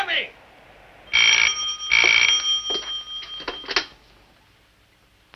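Old electromechanical telephone bell giving one double ring: two short bursts about one and a half seconds in, the bell's tone dying away over the next second or so.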